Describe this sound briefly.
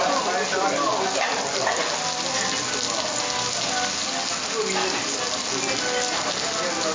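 Okonomiyaki of cabbage and batter frying on a hot steel teppan griddle: a steady sizzle, with indistinct voices in the background.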